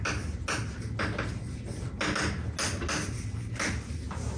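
Chalk writing on a blackboard: about a dozen short, sharp taps and scratches at irregular spacing as letters are written.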